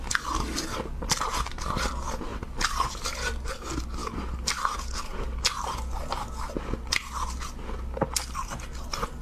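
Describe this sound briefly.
Close-miked biting and chewing of packed shaved ice: a continuous stream of crisp crunches and crackles over a steady low hum.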